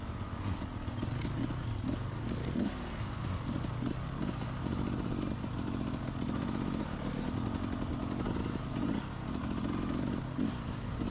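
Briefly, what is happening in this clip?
Enduro motorcycle engine running while the bike is ridden, its pitch rising and falling again and again as it revs up and eases off.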